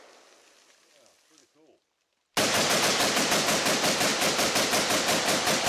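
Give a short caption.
AK-47 rifle in 7.62×39 firing.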